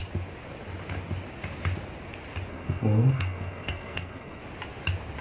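Numbered combination dials of a five-digit steering wheel lock being turned by hand, giving about ten sharp, irregular clicks as the wheels snap from number to number while a new code is set.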